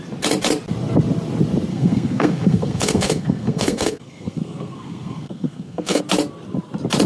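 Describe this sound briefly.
Pneumatic brad nailer firing nails into wooden chair slats: sharp single shots, mostly in quick pairs.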